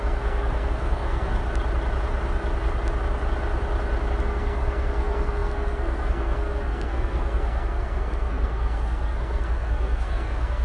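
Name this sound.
vehicle engine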